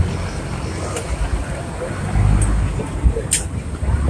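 Street background noise: a low rumble that grows louder about halfway through, with faint indistinct voices and one sharp click near the end.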